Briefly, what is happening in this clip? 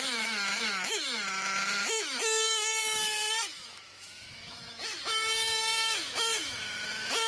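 Radio-controlled car's motor running hard, its high buzzing pitch sweeping up and down again and again as the car accelerates and slows.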